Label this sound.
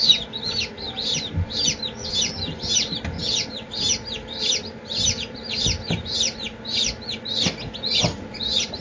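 chick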